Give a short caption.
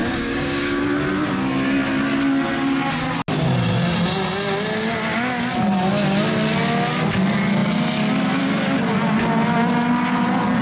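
Race car engines revving hard and rising and falling through gear changes, several cars at once, with tyre squeal.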